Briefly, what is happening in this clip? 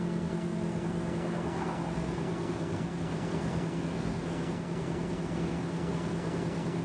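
Ski boat engine running steadily at towing speed over wind and wake noise.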